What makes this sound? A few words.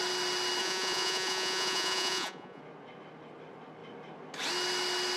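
electric drill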